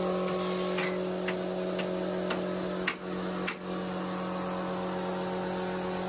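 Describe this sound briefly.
Electric wood planer's motor running with a steady hum, with a few sharp knocks of wood being handled.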